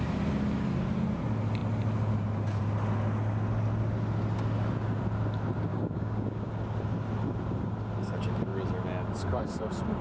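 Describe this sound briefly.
1968 Buick GS 400's original 400 cubic inch V8 running, first at idle.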